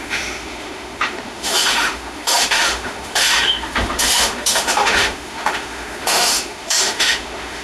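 A spoon scraping and knocking against a cooking pot as frying bora (long beans) are stirred, in a string of separate, uneven strokes about once or twice a second.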